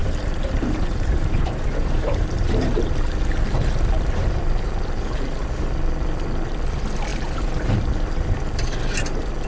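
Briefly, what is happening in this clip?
Small boat's outboard motor running low at trolling speed with water sloshing and trickling against the hull, under a steady wind-like rumble.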